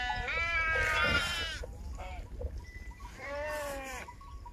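Sheep bleating, several calls one after another. The loudest comes in the first couple of seconds, and another comes about three and a half seconds in.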